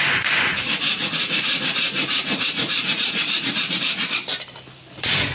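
Hand saw cutting through a thin wooden batten in fast, even back-and-forth strokes for about four seconds. After a short pause, a hammer knocking on the wooden frame, two or three blows a second.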